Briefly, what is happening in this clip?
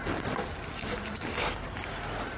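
A goat nosing and nibbling at treats close to the microphone: scattered small clicks, taps and rustles.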